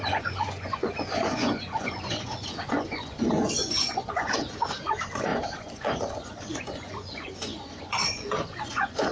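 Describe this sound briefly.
Caged laying quail giving short, soft clucking and chirping calls, mixed with many small clicks and taps.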